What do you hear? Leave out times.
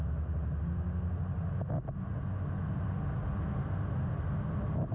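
Open-cockpit microlight aircraft's engine running steadily in flight, with wind rushing past the microphone.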